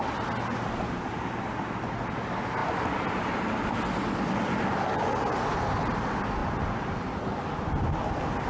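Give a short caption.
Road traffic passing on a bridge.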